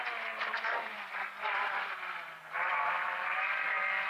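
Rally car engine heard from inside the cabin, its revs falling steadily for a couple of seconds, then dipping and picking up again nearly three seconds in as the car is driven through a bend.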